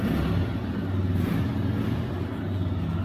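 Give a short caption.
A TVS 125 cc single-cylinder motorcycle engine idling steadily in neutral, moments after being started.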